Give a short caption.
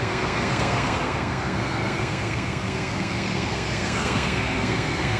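CAT 320D hydraulic excavator's six-cylinder diesel engine running steadily under work. Road vehicles pass close by several times.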